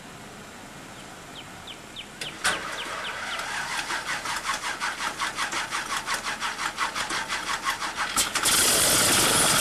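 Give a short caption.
Waco Taperwing biplane's radial engine being started.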